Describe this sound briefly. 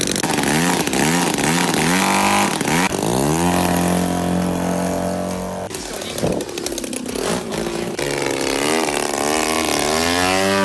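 Single-cylinder-type gasoline engine of a large radio-controlled aerobatic airplane running hard, its pitch repeatedly rising and falling as the throttle changes and the plane passes.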